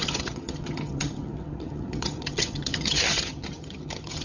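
Foil wrapper of a Japanese Pokémon TCG Double Blaze booster pack crinkling as it is handled, with scattered crackles. It is then ripped open in one longer tear about three seconds in.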